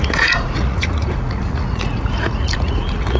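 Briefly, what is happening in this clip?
Close-up eating sounds: a few sharp crunches and mouth clicks from people biting and chewing food.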